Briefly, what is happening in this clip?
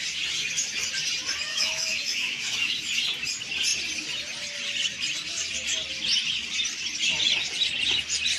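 Many caged birds chirping at once.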